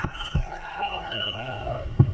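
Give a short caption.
Whitewater rapids rushing and splashing against an inflatable raft, with wind buffeting the microphone.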